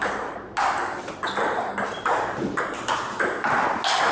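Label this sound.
table tennis ball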